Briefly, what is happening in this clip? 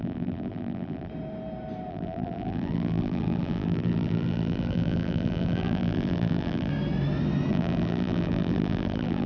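Inside a 2008 MAN Lion's Classic CNG city bus: the Voith DIWA 864.3 automatic gearbox whines steadily over the rumble of the gas engine.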